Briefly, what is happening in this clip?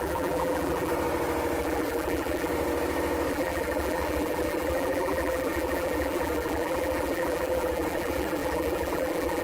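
Honda Hornet 600 motorcycle's inline-four engine running steadily at low revs, with no revving up or down, as the bike is ridden slowly through a cone course.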